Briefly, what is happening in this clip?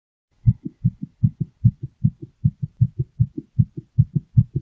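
A calico cat's heartbeat picked up through a toy stethoscope pressed to its chest.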